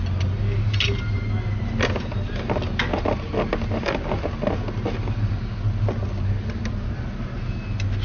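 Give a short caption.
Steel and friction clutch plates of a Ford 10R80 transmission's CDF drum clinking and scraping as they are handled and stacked onto the drum. Scattered sharp clicks run through the sound.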